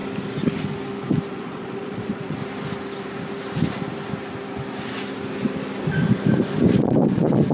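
Wind buffeting the microphone in irregular gusts that grow louder from about five and a half seconds in, over a steady low hum with a few light clicks.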